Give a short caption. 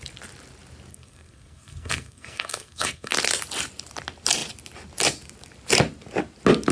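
Glossy slime being squeezed, kneaded and stretched by hand: irregular clusters of sharp clicks and pops, with short lulls between the handfuls.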